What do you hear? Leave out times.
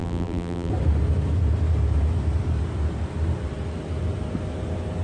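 Airbus A330-300 flight-deck noise in flight: a steady hum with two faint steady tones.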